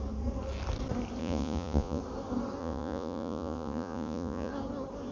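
Honeybees buzzing over a comb frame lifted from an open mating nuc: a faint, steady hum. A single light click sounds about one and a half seconds in.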